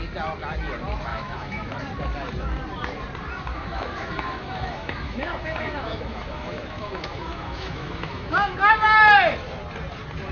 Xinzhuang Rd., Xinzhuang Dist., New Taipei City - SoundWalk
Xinzhuang District, New Taipei City, Taiwan, 1 November 2012, ~21:00